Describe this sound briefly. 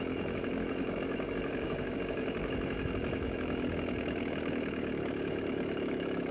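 1985 Evinrude 5 hp two-stroke outboard engine running steadily with its cowling off.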